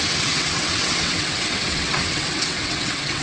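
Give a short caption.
Heavy hurricane rain driven by wind, a steady hiss with a few faint ticks of drops.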